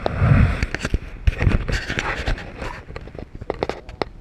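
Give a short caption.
Close handling noise on the camera: repeated sharp clicks and scraping rubs of hands and clothing against the camera body and its microphone.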